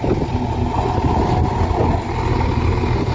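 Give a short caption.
JCB 3DX backhoe loader's diesel engine running steadily under load as the backhoe arm digs and swings.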